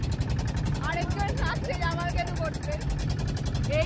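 A motorboat's engine running steadily under way, a low drone with a fast, even pulse, with people's voices over it for a second or so.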